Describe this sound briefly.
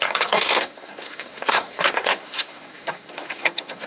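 Rapid, irregular metallic clicks and clinks of iron door hardware, a forged latch handle and a strap hinge, being handled and fastened to a wooden door.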